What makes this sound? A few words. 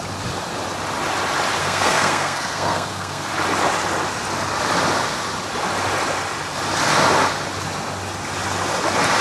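surf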